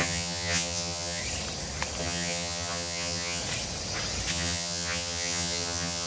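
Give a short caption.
Steady, high-pitched chorus of insects with a pulsing beat, over footsteps crunching on a gravel path.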